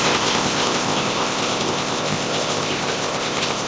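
Steady rain falling, an even hiss of rain with no single drops standing out.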